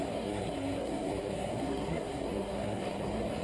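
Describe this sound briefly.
Weight-shift microlight trike's engine and propeller droning steadily in flight, holding one even pitch with no revving up or down.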